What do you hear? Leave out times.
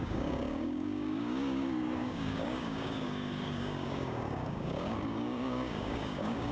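Dirt bike engine revving up and down while riding a motocross track, its pitch rising and falling through the gears and throttle changes. Heard through a helmet-mounted GoPro in its standard closed case, close to the rider's mouth.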